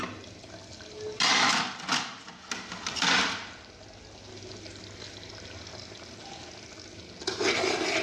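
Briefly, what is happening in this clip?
Metal spoon scraping and clinking against a cooking pot while stirring, in irregular bouts, with several sharp metallic clanks.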